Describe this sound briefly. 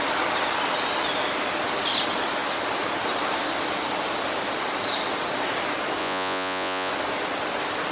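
Swallows flying overhead giving rapid, high-pitched twittering calls throughout.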